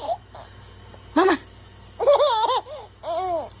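A four-month-old baby laughing in two bouts of high, rising-and-falling laughs in the second half.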